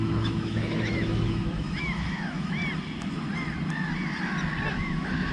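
Birds calling across the water: many short rising-and-falling calls, repeated every half second or so. A low steady hum stops about one and a half seconds in.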